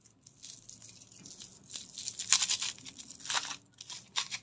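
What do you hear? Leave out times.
Plastic Chupa Chups lollipop wrappers crinkling and tearing under the fingers as they are unwrapped, in two long spells of crackling.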